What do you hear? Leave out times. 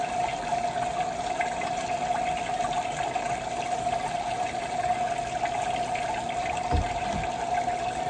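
Water splashing and trickling down inside a 3D-printed hydroponic tower, circulated by an 800-gallon-per-hour submersible pump, with a steady hum throughout.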